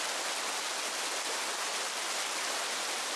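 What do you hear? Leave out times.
Rain falling steadily, an even hiss with no single drops or thunder standing out.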